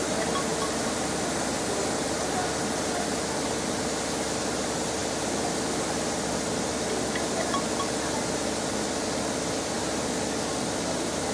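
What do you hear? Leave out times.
Steady rushing machine noise with a constant hum underneath, from factory machinery around a fiber laser cutting machine. It holds unchanged throughout.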